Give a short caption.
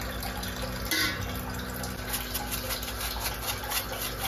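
A steel ladle clinking against an aluminium cooking pot and serving bowls as cooked rice and chicken are layered in for dum biryani: about ten sharp knocks at irregular intervals, over a steady low hum.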